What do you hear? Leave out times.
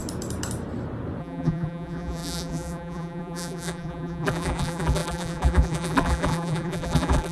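Mechanical keyboard with Kailh Night Orchid Pro switches being typed on.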